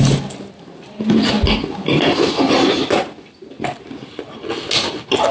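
Chewing a mouthful of ham sandwich on a crusty bread roll, with soft, irregular mouth clicks and smacks.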